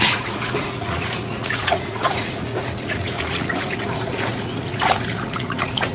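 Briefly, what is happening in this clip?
Water sloshing and splashing irregularly in a plastic basin as hands rub and rinse a freshly gutted tilapia, over a steady low hum.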